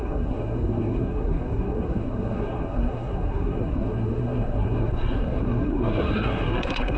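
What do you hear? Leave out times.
Steady low rumble of a car driving, engine and road noise heard from inside the cabin.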